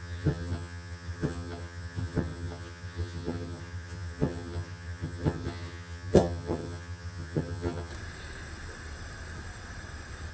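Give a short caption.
Wooden spoon stirring thick zrir paste of ground sesame and hazelnuts cooked in syrup in an aluminium pot, with irregular knocks and scrapes against the pot. There is a steady faint hiss underneath.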